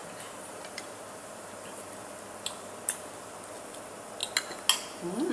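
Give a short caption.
Metal fork and knife clinking and scraping against a plate while eating: scattered light clicks and scrapes, over a steady faint hum.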